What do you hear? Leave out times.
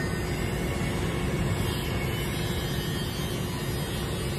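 High-speed spindles of a KMT RoboTrim six-axis robotic trim router running as the robots trim parts with small cutting discs and router bits. It is a steady machine noise with a continuous tone running through it.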